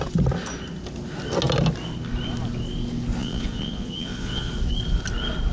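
Knocks and rattles of a landing net and a crappie being handled on a boat deck, the loudest cluster about one and a half seconds in. A faint, short high chirp repeats about three times a second through the second half.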